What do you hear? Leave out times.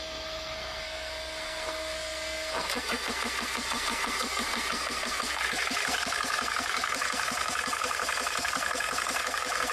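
GX CS2 portable 12-volt PCP air compressor running while it fills an air rifle.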